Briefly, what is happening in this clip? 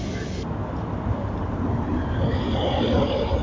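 Steady city street traffic noise, with a tram among the vehicles.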